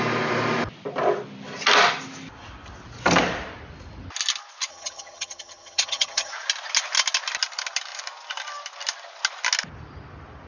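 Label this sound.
router table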